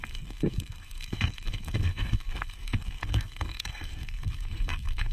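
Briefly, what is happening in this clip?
Water sloshing and gurgling.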